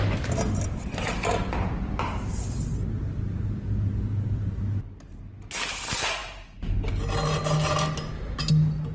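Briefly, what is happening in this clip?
Liquid rust remover poured from a jar into a rusty metal cylinder holding the scabbard fittings: a splashing pour whose pitch climbs as the vessel fills, settling into a fizzing hiss as the acid works on the rust.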